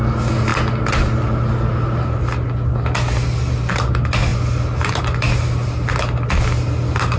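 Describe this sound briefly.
Plastic rolling pin working salt dough on a pastry mat over a glass tabletop.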